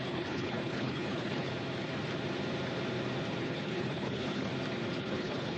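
Dump truck's diesel engine running steadily at road speed, with a constant rush of road noise.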